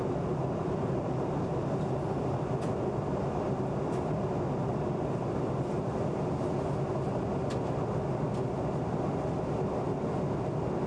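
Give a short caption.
Airliner cabin noise in cruise: a steady rush of engine and airflow noise with a low, even hum, unchanging throughout.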